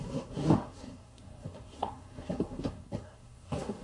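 Handling noise as small objects are put back in place: a few knocks and scrapes, the loudest about three-quarters of a second in and another just before the end.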